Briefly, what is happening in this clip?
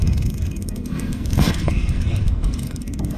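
Fishing reel being cranked, its gears ticking as line is wound in, over a low, uneven rumble that swells and fades.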